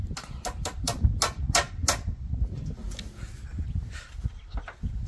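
A run of sharp, irregular taps, about ten in quick succession in the first two seconds or so and then a few scattered ones, over a low rumble.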